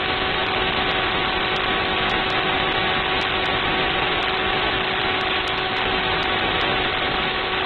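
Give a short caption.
Steady static hiss with a faint, even buzz underneath, unchanging throughout: the noise of an analog FPV video link's audio channel, with no motor or wind heard.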